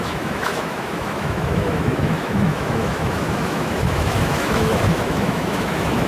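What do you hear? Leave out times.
Shallow surf washing in and out over sand, a steady wash of small waves with no breaks.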